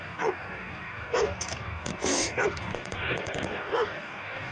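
A dog giving short separate yelps, about one a second, with a louder, rougher one a little over two seconds in; a quick run of clicks about three seconds in.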